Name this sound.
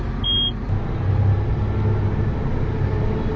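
tractor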